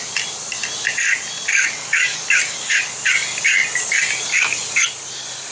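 Battery terminal cleaner brush being twisted back and forth inside a battery cable clamp, wire bristles scraping the lead in regular rasping strokes about two or three a second. The strokes stop about four and a half seconds in.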